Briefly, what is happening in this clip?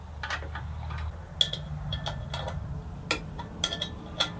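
Scattered small metallic clicks and taps, each with a brief ring, as bolts are fitted to mount a bracket and switch box onto the grinder's electric motor. A low steady hum lies underneath.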